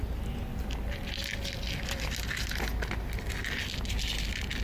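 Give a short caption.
Cats crunching dry kibble: rapid crackly chewing clicks.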